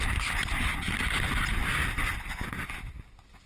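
Dry fallen leaves rustling and crunching right against a body-worn camera as it tumbles through a leaf pile, with rubbing and a few knocks on the microphone. The noise dies down about two and a half seconds in.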